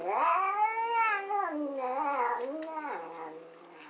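A domestic cat giving one long, drawn-out yowl that rises in pitch, then falls and wavers before fading out near the end.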